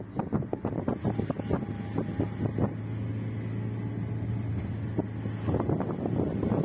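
Car driving along, heard from inside the cabin: wind buffets the microphone in gusts. In the middle the buffeting eases, leaving the engine's steady hum, and the gusts pick up again near the end.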